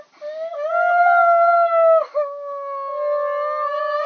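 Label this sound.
human voice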